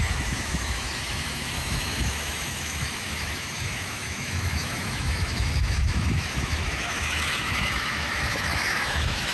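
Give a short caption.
HO scale model train with two diesel locomotives and 35 cars rolling along plastic track.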